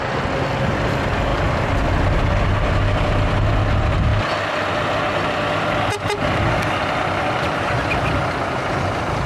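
Heavy loaded dump truck's diesel engine running as the truck reverses over rough dirt; the deep engine note strengthens and then drops away sharply about halfway through. Two sharp knocks come close together a little later.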